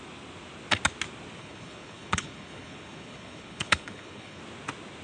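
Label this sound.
hoe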